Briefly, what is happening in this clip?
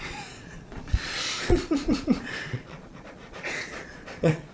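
Breathy, panting laughter.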